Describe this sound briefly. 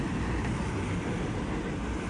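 Norfolk Southern double-stack intermodal freight train's container well cars rolling past, a loud, steady rumble of steel wheels on rail.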